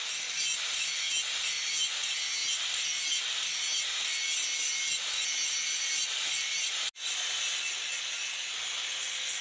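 Handheld angle grinder with an abrasive disc grinding a steel axe head, a loud steady high-pitched grinding rasp. It drops out for an instant about six and a half seconds in and carries straight on.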